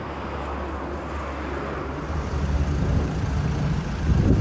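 Canadair CL-215 water bomber's engines droning as it flies low overhead, growing louder partway through. Near the end come several low, loud thumps.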